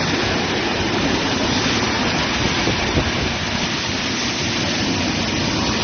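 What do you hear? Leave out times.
Corail Intercités passenger coaches rolling past close by as the train arrives at the platform: a steady, fairly loud rumble of wheels on rail.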